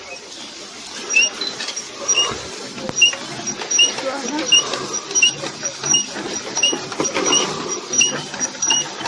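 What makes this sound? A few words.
hand auger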